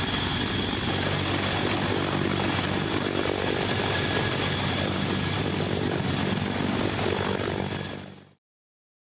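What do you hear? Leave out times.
Sikorsky CH-53K King Stallion heavy-lift helicopter in flight: steady rotor and engine noise with a constant high-pitched whine from its three turboshaft engines.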